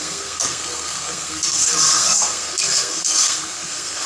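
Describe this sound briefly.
A metal spatula stirring and scraping vegetables around a steel wok, with the frying sauce sizzling underneath.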